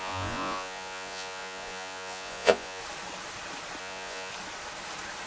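One sharp clink of tableware on the table, such as a glass oil bottle set down or a fork against a plastic salad container, about two and a half seconds in, over a steady rushing background noise.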